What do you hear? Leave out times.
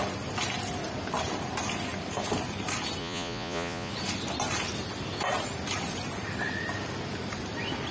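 Fingers mixing rice with fish curry in a steel bowl: faint soft squishing with scattered sharp clicks against the bowl.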